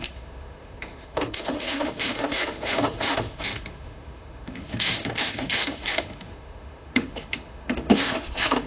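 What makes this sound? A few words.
ratchet screwdriver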